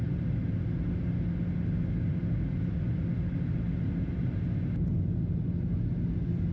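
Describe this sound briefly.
Airliner cabin noise in flight: the steady drone of the engines and rushing air, with a strong low hum.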